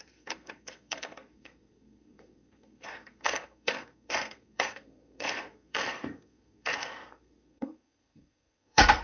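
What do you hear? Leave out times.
Clicks, clacks and rattles of metal tripod hardware being handled: a carbon fiber tripod's clamp, rifle saddle and knobs being worked and fitted together.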